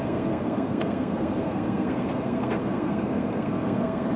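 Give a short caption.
Steady roar of an Airbus A330-300's jet engines and airflow heard inside the cabin on final approach.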